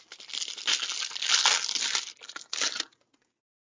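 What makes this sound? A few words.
card pack wrapper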